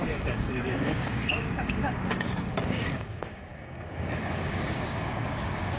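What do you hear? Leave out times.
Skateboarding sounds on concrete.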